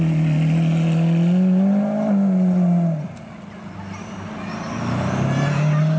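Lamborghini Aventador SV's V12 engine pulling away, revs climbing, then dropping off sharply about two and a half seconds in as the throttle is lifted. An engine note builds again from about four and a half seconds in and holds steady near the end.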